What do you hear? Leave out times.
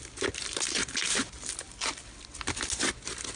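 Hands pressing and kneading slime mixed with foam beads, giving irregular crackling and popping that come and go.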